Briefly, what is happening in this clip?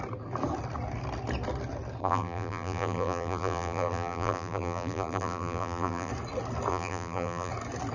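Hand-cranked food mill turning, its blade scraping and squishing cooked apples through the perforated pan as they are milled into applesauce.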